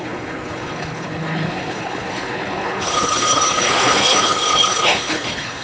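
A steady noise of a potter's wheel turning under a large clay pot being thrown. Halfway through, a high ring made of several steady tones starts suddenly, lasts about two seconds, then stops.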